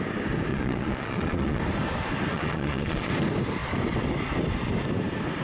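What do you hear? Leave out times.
Boeing C-17A Globemaster III's four Pratt & Whitney F117 turbofans running at taxi power: a steady jet rumble with a faint whine on top as the transport taxis past.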